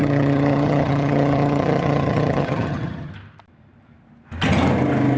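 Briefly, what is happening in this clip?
Yamaha XS360's parallel-twin four-stroke engine running steadily through its chrome exhaust.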